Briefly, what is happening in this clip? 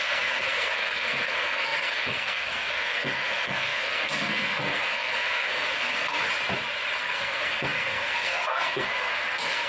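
Bottle gourd greens frying in a metal pan with a steady sizzle.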